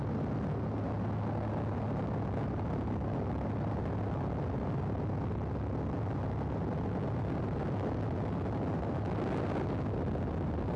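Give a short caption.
Steady, loud engine-and-propeller drone heard inside the cockpit of an L-19 Bird Dog tow plane in cruise, with a constant low hum under rushing wind noise.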